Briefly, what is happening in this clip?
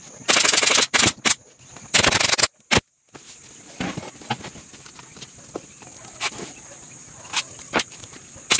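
Cordless impact driver hammering screws into a plywood speaker cabinet in short rattling bursts.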